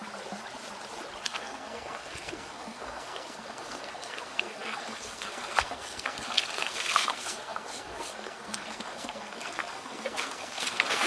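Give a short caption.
Shallow stream water running steadily.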